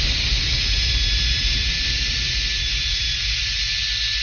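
Ryobi handheld router running at full speed with a steady high whine, its bit routing a wooden snare-drum hoop.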